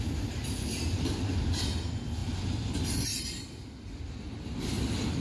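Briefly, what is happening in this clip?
Double-stack intermodal container freight train rolling past at close range: a steady heavy rumble of the well cars on the rails, with short high wheel squeals now and then.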